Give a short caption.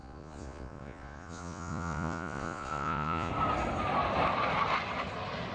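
A Blue Angels F/A-18 Super Hornet jet flying past.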